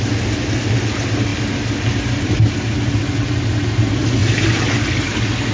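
Steady hissing kitchen noise over a low hum, with a single short knock about two and a half seconds in.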